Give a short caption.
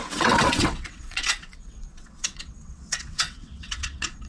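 Plastic wrapping rustling and light clicks and clinks of metal bike-rack parts being handled and lifted from their box.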